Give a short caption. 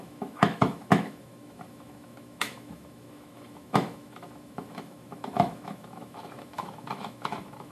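Small precision screwdriver unscrewing the corner screws of a Sipura 3000 VoIP adapter's case: irregular light clicks and ticks of the bit turning in the screw heads and knocking against the case.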